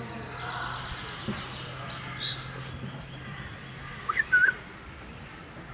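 Birds calling: two brief high chirps, then three short, louder calls about four and a half seconds in.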